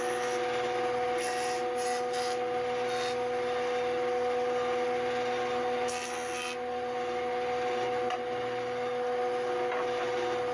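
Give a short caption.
Delta benchtop jointer running with a steady whine while its cutterhead shaves the edge of a laminated maple-and-purpleheart board. The cutting noise swells and fades as the edge is pushed across the knives in several passes.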